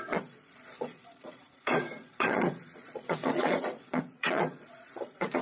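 A metal spoon scraping and knocking against a metal cooking pot as noodles are stirred, in a string of irregular strokes with a longer scrape near the end.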